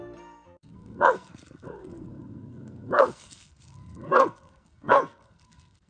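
A corgi barking five times, single sharp barks spaced a second or so apart.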